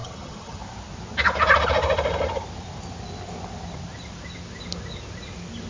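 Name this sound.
turkey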